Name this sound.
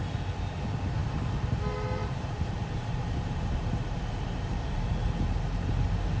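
car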